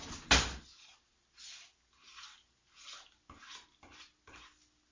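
Cutlery clattering with a sharp knock about half a second in, as a spoon comes out of a kitchen drawer, then a metal spoon scraping and scooping thick yogurt in a plastic tub, with a few light taps near the end.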